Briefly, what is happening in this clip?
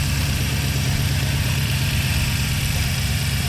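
2014 BMW M5's twin-turbo V8 idling steadily, running with freshly replaced valve stem seals.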